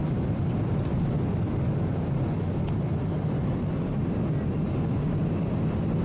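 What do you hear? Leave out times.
Steady cabin noise of a Boeing 777-300ER in flight.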